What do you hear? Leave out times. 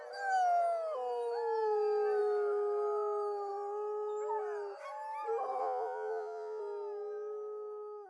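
Husky-type sled dog in harness howling: long drawn-out howls that slide downward in pitch, with several voices overlapping as other dogs howl along.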